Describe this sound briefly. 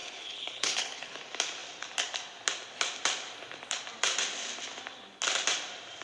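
Recorded fireworks played back from a tablet into the lectern microphone.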